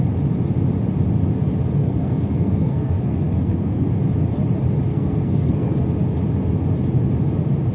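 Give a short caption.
Steady cabin noise inside an Airbus A321 airliner in flight: the low rumble of its jet engines and rushing airflow, with a faint steady hum on top.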